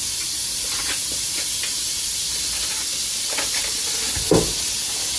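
Steady hiss on the stovetop, with one short knock about four seconds in as a block of butter is dropped into a hot frying pan.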